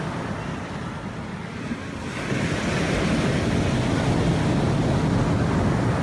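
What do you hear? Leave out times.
Ocean surf breaking and washing up a sandy beach, in two long swells.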